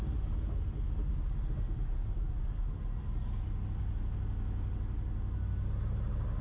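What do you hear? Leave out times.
1973 Ford F350 pickup's engine and exhaust heard from inside the cab while driving, over steady road and tyre noise.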